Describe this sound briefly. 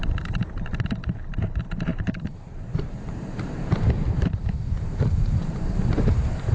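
Wind buffeting a helmet-mounted camera's microphone during a fast mountain bike descent, with the rattle and knocks of a full-suspension mountain bike running over rough dirt singletrack.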